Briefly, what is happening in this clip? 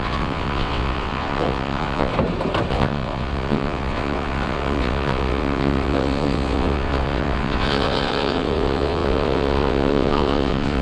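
New Way automated garbage truck's hydraulic packer cycling in the hopper, shoving a futon into the body over the truck's running engine.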